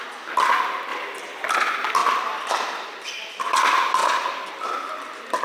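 Pickleball paddles hitting a plastic pickleball in a fast doubles rally: a quick series of sharp, hollow pops about one to two a second, each ringing briefly in a large indoor hall.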